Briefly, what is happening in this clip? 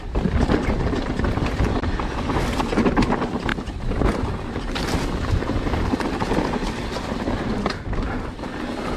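Full-suspension mountain bike descending a rough dirt trail: a continuous noise of tyres rolling over dirt, rocks and leaf litter, broken by frequent knocks and clatters from the bike as the suspension takes the bumps.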